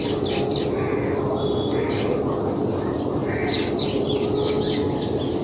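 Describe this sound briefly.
Many short, high-pitched chirps and squeaks keep coming, over a steady background hiss.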